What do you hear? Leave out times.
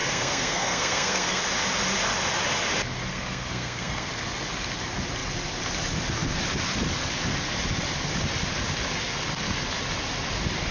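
Heavy rain falling on a road, a steady even rush of noise, with traffic on the wet surface. The sound shifts abruptly a few times as the footage cuts between shots.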